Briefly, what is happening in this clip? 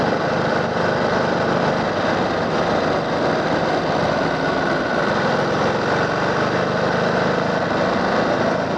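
Motorcycle engine running steadily at road speed, its note holding fairly even, over a steady rush of wind and road noise.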